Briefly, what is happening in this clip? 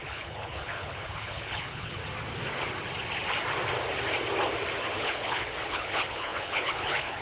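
Jet engines of a wide-body twin-jet airliner running at high power as it rolls down the runway.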